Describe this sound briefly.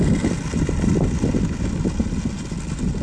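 Strong gusty wind rumbling on the microphone.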